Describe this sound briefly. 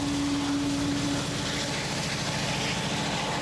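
Diesel freight locomotive's engine running as the locomotive moves away, a steady pulsing throb.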